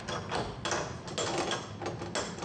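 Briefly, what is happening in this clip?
Metal-on-metal clicks and clinks, irregular, as a No. 31 drill bit and its collet are worked loose from a milling machine spindle, over a steady low hum.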